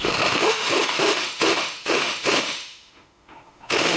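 Sharp metallic knocks from hand tools working the transmission bell housing bolts under the car, about three or four a second. They stop for about a second, then a louder short burst of noise comes near the end.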